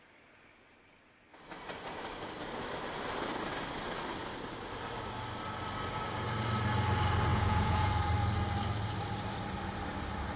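BNSF diesel locomotives leading a coal train past at track speed. Their engines' low rumble builds and is loudest as the units go by, over the steady noise of wheels on rail. It starts suddenly, under one and a half seconds in, after a faint hiss of a train passing further off.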